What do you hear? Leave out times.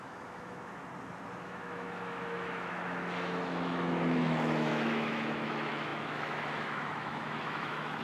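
A motor vehicle passing.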